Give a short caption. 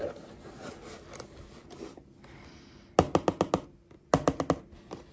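Hands working a cardboard toy display box and its plastic potion bottle.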